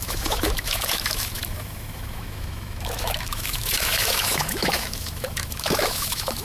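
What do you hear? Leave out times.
Water splashing and knocking against a kayak's side as a small hooked jack crevalle is landed by hand: irregular splashes and thuds over a steady low rumble.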